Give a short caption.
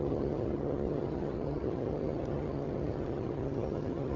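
Steady low rumbling background noise that holds level throughout.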